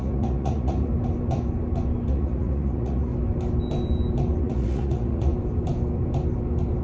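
A stylus ticking and tapping against the glass of a touchscreen display as words are handwritten, a couple of irregular ticks a second, over a steady low hum.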